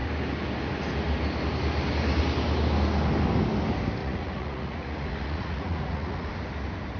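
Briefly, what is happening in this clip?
Road traffic: vehicles driving past, their engine and tyre noise swelling and fading.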